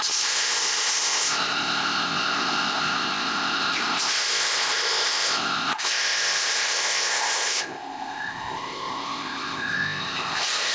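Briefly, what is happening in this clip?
MIG welder burning steel angle-iron box mounts onto a truck frame.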